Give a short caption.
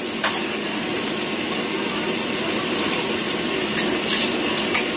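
Spoons clinking now and then against plates and food over a steady background whir.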